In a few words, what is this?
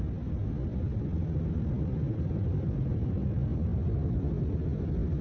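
car wash dryer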